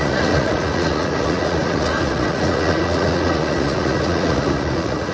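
Steady cabin noise of an Airbus A320 in flight: engine hum and rushing airflow heard inside the cabin, fading away near the end.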